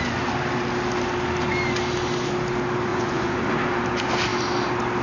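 Outdoor ambience: wind rushing on the microphone over a steady low hum.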